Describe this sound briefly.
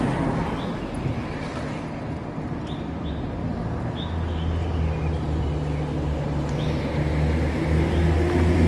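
Street traffic.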